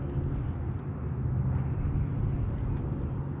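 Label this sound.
engine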